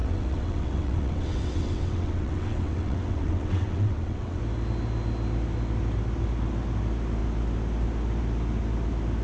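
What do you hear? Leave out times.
Vacuum pump running with a steady hum while it pulls vacuum through a freshly poured investment-casting flask.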